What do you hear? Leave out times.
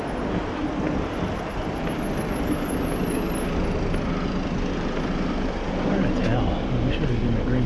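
Steady wind rumble on the microphone with road and traffic noise while riding a bicycle along a city street.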